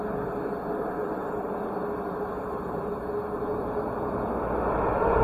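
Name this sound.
vehicle engine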